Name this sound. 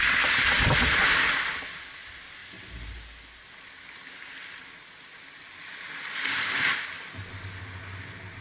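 waves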